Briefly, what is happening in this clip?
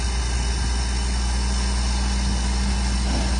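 Diesel engine of heavy earthmoving machinery running steadily with a deep low rumble.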